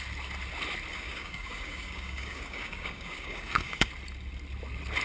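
Sport-fishing boat's engine running as a steady low rumble, with two sharp knocks in quick succession a little past the middle.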